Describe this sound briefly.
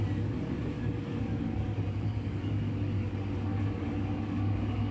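Diesel city bus with a Voith automatic gearbox heard from inside: steady engine rumble.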